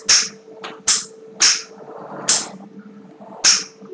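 Six sharp cracks, like slaps or claps, at uneven intervals, with a fainter one among them, over a steady low hum.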